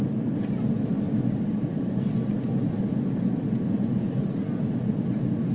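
Airbus A340-300 cabin noise on approach, heard at a window seat: the steady, even rumble of its CFM56 engines and the airflow over the fuselage.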